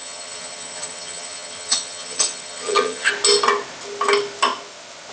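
Metal wrench clicking and clinking against an injection line fitting on a diesel injection pump, about eight irregular sharp ticks with a brief ring, starting about two seconds in.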